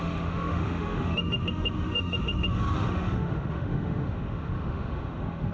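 Honda CG 125 Fan motorcycle's single-cylinder engine running steadily while riding in traffic. About one and a half seconds in, a run of short high beeps sounds, two sets of four in quick succession.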